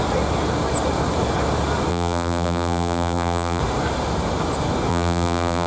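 Diesel freight locomotive running as it slowly leads its train toward the listener: a steady low engine rumble with no horn or bell.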